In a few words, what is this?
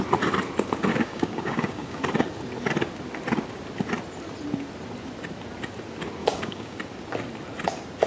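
horse hooves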